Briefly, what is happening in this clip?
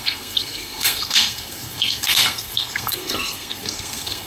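Curry leaf sprigs spluttering in hot frying oil.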